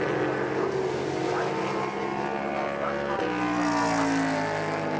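Endurance race cars running on the circuit, several engine notes overlapping at high revs. About two-thirds of the way through, the engine note changes and falls in pitch as a car passes and backs off.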